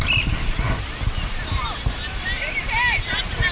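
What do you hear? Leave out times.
Distant voices of players and spectators calling out across an open field, faint and scattered, over irregular low thumps and rumble on the camera's microphone.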